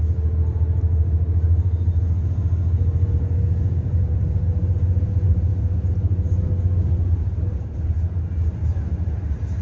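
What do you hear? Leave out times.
Cabin sound of a natural-gas (CNG) city bus under way.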